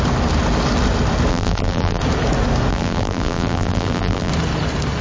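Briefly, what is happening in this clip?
Car rolling slowly, a steady low rumble of engine and tyres heard from inside the cabin, with a few faint ticks over it.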